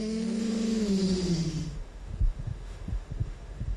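Quadcopter's electric motors and propellers buzzing, the pitch rising slightly and then falling as it fades out about two seconds in. A single thump follows about half a second later.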